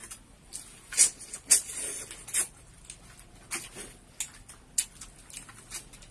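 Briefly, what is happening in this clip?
Eating sounds of people eating freshwater snails and rice by hand: irregular short clicks and mouth smacks, with occasional light clinks against plates and steel bowls.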